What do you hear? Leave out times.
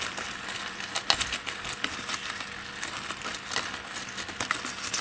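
Coconut curry sauce sizzling and crackling in a stainless steel pan while blue crab pieces are stirred from the bottom up with a wooden spatula, with many small knocks and scrapes of shell and spatula against the pan.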